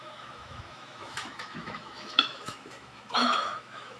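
Light clicks and taps of handling, with a sharper tap about two and a half seconds in and a short rustling burst near the end as a plastic water bottle is handled.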